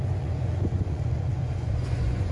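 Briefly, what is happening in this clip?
Steady low drone of a Volvo NH 380 truck's diesel engine and road noise, heard from inside the cab while cruising.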